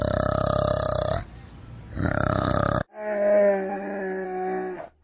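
A male orangutan's deep, rapidly pulsing rumbling call, in a long spell and then a shorter one. It cuts off abruptly about three seconds in. Then an Asian black bear gives a drawn-out call, steady in pitch, lasting about two seconds.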